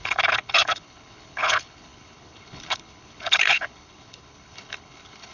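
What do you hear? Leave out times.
Laser-cut MDF pieces of a miniature cabinet scraping and rubbing against each other as they are pressed together by hand. It comes as a series of short scraping bursts.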